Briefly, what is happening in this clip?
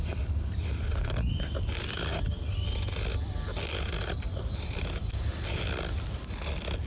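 Knife blade shaving thin curls off a wooden stick to make a feather stick.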